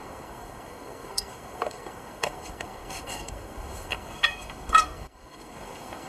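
A scattered run of light clinks and knocks from cookware or utensils being handled. A few of them ring briefly, and the loudest falls about four and a half seconds in, over a steady low hiss.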